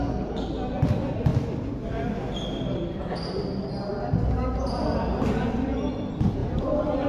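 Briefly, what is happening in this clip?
A basketball bouncing and dribbling on an indoor court during play, with short high shoe squeaks and players' voices in a large, echoing hall.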